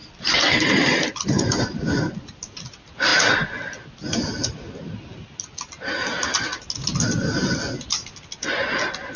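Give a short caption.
Computer keyboard typing: keys clicking in short, irregular runs as words are entered one per line.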